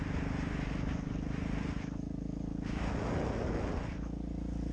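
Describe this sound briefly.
KTM 690 Enduro R's single-cylinder engine running under way on a gravel road, with road and wind noise.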